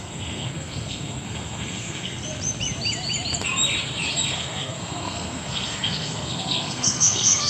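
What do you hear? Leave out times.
Birds chirping and singing in park trees: scattered bursts of quick high chirps.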